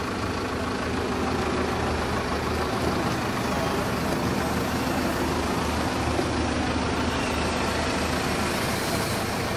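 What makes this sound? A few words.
crane engine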